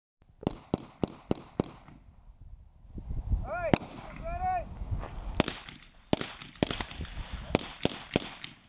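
Handgun shots in a drill: a fast string of five about a quarter-second apart, then a shout, then six more shots in uneven pairs and singles.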